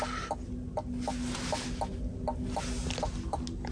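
Turn-signal indicator ticking steadily, about four ticks a second, in an electric car's cabin over a low steady hum, with a brief tone right at the start.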